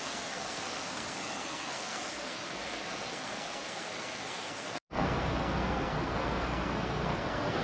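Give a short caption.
River water rushing steadily.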